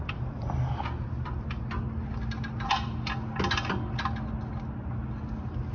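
Scattered metallic clicks and clinks of hand tools being handled, a socket going onto a torque wrench, with the sharpest clink about two and a half seconds in and a few more a second later, over a faint steady low hum.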